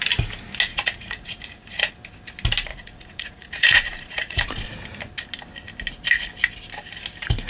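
Small irregular clicks, taps and scrapes of plastic and metal parts as a shaver socket's plastic faceplate is eased apart from its metal transformer housing, the sharpest click about three and a half seconds in.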